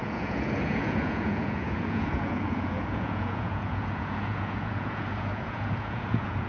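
DAF LF fire engine's diesel engine idling with a steady low hum, and a single short knock near the end.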